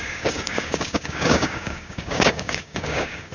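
Footsteps on concrete with scattered light scuffs and clicks, the sharpest one about two seconds in.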